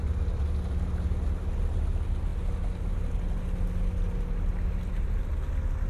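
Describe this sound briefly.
A moored sightseeing water bus's engine idling with a steady low hum. Water splashes from a discharge outlet in its hull into the canal.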